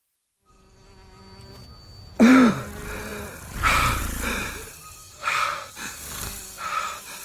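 Silence, then a faint forest ambience fading in, overlaid by several loud buzzing, insect-like creature calls. The first and loudest comes about two and a half seconds in, and the others follow at intervals of a second or so.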